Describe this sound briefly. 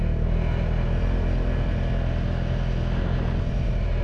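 KTM 390 Adventure's single-cylinder engine running at a fairly steady speed under way.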